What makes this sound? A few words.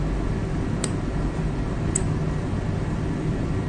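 computer mouse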